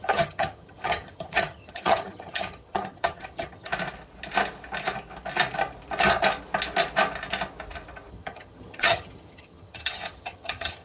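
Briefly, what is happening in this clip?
Screwdriver backing screws out of an attic exhaust fan's sheet-metal housing.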